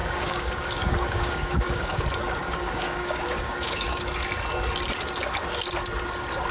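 Water trickling and a nylon fishing net rustling as the net is paid out by hand into the lake. A faint steady hum runs beneath, and brief crackly rustles stand out about three and a half and five and a half seconds in.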